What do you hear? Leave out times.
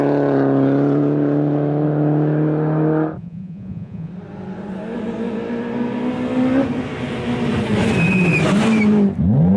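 Rally car engines at high revs.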